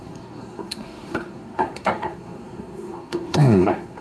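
Scattered faint clicks and light taps of small hand tools and a tiny component being handled. Near the end comes a short, louder throat clear.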